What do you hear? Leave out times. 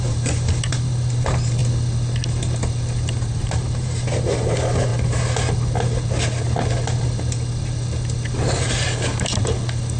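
Cardboard motherboard box and its paper manual being handled: scattered light taps and clicks.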